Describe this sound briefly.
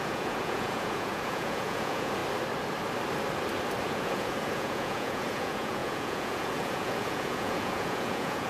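River water rushing past steadily, an even hiss of flowing water.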